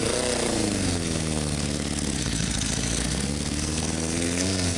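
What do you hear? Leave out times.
Kawasaki Ninja 750 inline-four motorcycle engine in an off-road mini buggy, heard on board. It revs up and down repeatedly at low speed.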